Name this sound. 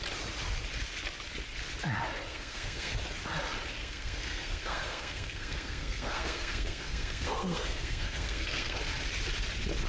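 bicycle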